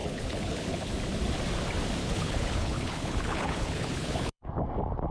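Waterfall, a loud steady rush of falling water. It cuts out for an instant about four and a half seconds in and comes back duller.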